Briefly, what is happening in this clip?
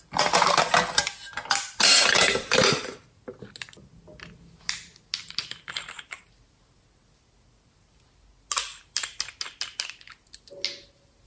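Close-up clicking and crackling from small plastic containers being handled over slime.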